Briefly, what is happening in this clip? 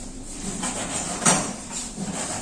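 Kitchen knife slicing raw beef steak on a plastic cutting board, with soft cutting and rubbing and a few sharp knocks of the blade against the board.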